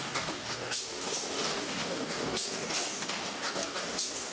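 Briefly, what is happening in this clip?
Produce packing line running: Newtec weigher and Ag-Pak Tiltousel rotary bagger, with small green fruit dropping through the chute into mesh bags.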